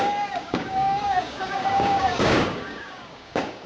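Firecrackers and fireworks going off at close range: several sharp bangs, the loudest about two and a half seconds in and a smaller one near the end, over the hiss of a ground fountain firework spraying sparks.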